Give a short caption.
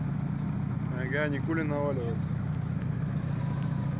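Drift cars' engines.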